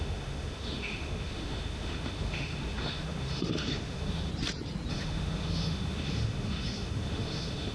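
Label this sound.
bird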